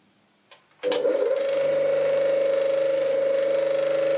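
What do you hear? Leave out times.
Bench grinder with a green wheel running at speed.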